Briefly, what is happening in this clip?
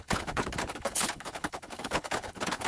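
Fingers rubbing and pressing wood glue into fiberglass mesh tape on a wooden bow stave: a busy, irregular run of small rubbing, smacking and clicking noises.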